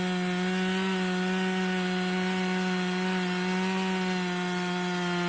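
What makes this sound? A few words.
chainsaw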